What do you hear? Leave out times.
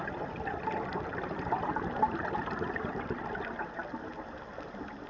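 Scuba diver's exhaled bubbles rushing out of the regulator, heard through a GoPro's underwater housing: a long burst that fades away.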